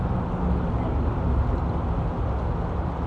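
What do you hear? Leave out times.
Steady rushing of a small mountain creek's water over rocks, an even noise heavy in the low end with no breaks.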